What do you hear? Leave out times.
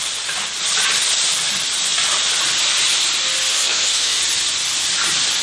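Pork and dried turnip stir-frying in a large wok: a steady sizzle, with a few scrapes of a wooden spatula against the pan.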